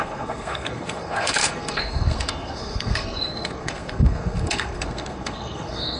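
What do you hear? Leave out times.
Plastic Meccano parts clicking and knocking as they are handled, fitted together and set down on a glass table top, in irregular sharp clicks with a few duller thumps. Small birds chirp now and then in the background.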